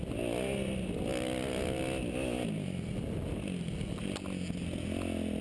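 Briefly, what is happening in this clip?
Kawasaki KX250F motocross bike's single-cylinder four-stroke engine racing around a dirt track. Its pitch rises and falls again and again as the throttle is opened and closed and the gears change.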